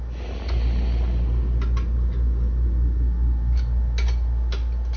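Ratchet wrench turning the main cap bolts on an LS V8 block, giving about seven sharp metallic clicks spread over several seconds. A short rustle comes about half a second in, and a low hum grows louder at the same time and eases off near the end.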